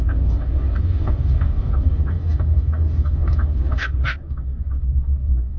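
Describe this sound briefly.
Scania G440 truck's 13-litre straight-six diesel running under way, heard inside the cab as a steady low rumble.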